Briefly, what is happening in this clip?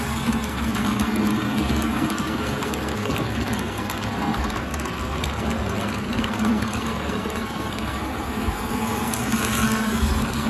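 Model passenger train running around the layout: a steady rattle of wheels on the track with a low motor hum, swelling a few times as the train passes close.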